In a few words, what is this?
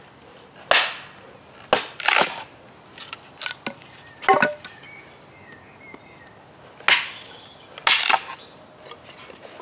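saw and axe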